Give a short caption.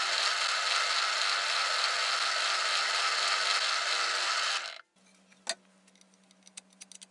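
Band saw cutting through a length of ash log with the bark on.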